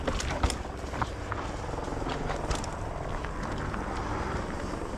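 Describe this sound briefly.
Mountain bike rolling downhill on a rough trail, picked up by a GoPro action camera: a steady rumble of wind on the microphone and tyres on the ground.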